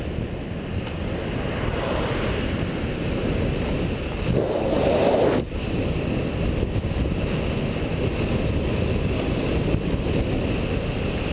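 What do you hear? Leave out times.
Steady low rumble of wind and road noise on the microphone of an action camera mounted on a vehicle driving along a road.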